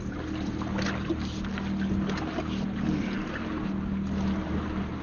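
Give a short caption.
A steady low machine hum with scattered knocks and clatters.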